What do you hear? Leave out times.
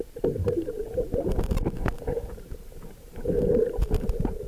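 Muffled underwater rumbling and gurgling of water moving around an action camera held underwater, with a few sharp knocks on the camera.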